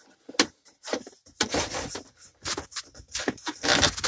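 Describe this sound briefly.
Plastic dash trim panel around a Mitsubishi Montero Sport's factory radio being worked loose and pulled off by hand: irregular plastic clicks and scrapes as its clips let go.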